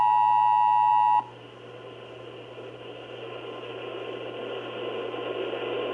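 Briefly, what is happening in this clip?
Emergency Alert System tones from an AM radio's speaker.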